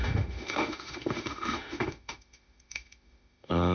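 A hand rummaging through a soft-sided fabric tool tote: rustling of fabric and tools shifting against each other, with one sharp click just under a second in, then a few faint ticks. Near the end a person gives a short hummed "uhh".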